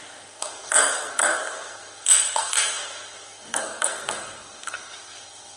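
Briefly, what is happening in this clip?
Celluloid-type table tennis ball ticking with scattered single bounces as the server readies.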